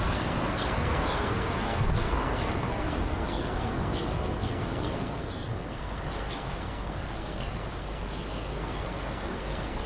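Small birds chirping, short high notes repeating again and again, over a steady low outdoor rumble. A single soft thump about two seconds in.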